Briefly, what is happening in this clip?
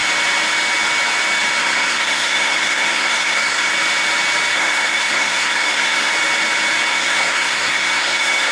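Cordless vacuum cleaner's motor and fan switched on with the housing opened up.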